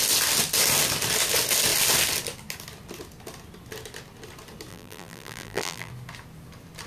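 Hands handling plastic: crinkling and rustling for about two and a half seconds, then quieter, with scattered light clicks.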